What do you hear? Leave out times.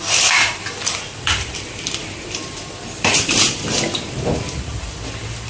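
Metal spoon scraping and clinking against a steel pot while scooping chicken korma, with soft wet squelches as the gravy-coated pieces are dropped onto rice. A few faint scrapes and clicks.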